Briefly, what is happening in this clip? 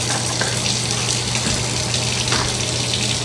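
Steady hissing noise with a constant low hum underneath, and a few faint soft rustles as a cat paws at a roll of paper towels.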